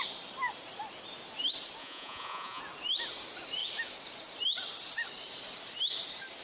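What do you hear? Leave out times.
Wild birds chirping with many quick, high chirps.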